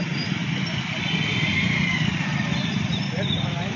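Crowd murmur: many people talking at once over a steady low rumble, with no single voice standing out.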